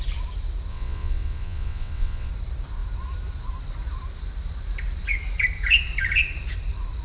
Birdsong, Sony PCM D50 + Soundman OKM II
北投區, 台北市 (Taipei City), 中華民國, June 2012